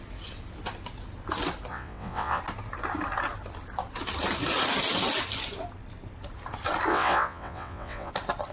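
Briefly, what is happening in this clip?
Packaging being handled: a clear plastic bag crinkling and a cardboard gift-box sleeve sliding and scraping, with light taps and knocks.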